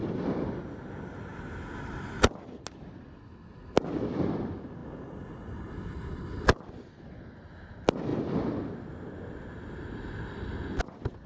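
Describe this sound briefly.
Aerial fireworks firing outdoors.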